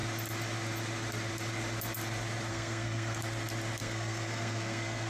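Steady low hum with faint background hiss in a small room, with a few faint small clicks.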